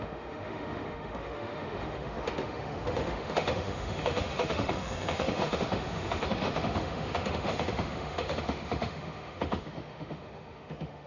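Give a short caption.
A train running past on elevated track, its wheels clicking over the rail joints, fading away.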